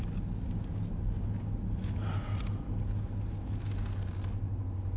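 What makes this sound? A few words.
car interior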